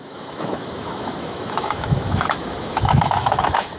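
Sharp metal clicks and clacks of an M1A rifle being handled, starting about one and a half seconds in and coming more often toward the end, with a couple of soft dull knocks.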